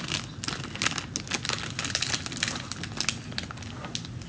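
Thin plastic snack packet, one that looks like rice paper, crinkling as it is squeezed and handled, in a run of irregular sharp crackles.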